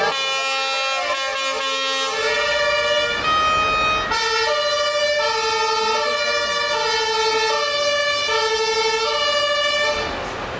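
Fire engine's two-tone siren, switching between a low and a high note about every three-quarters of a second. It stops about nine and a half seconds in.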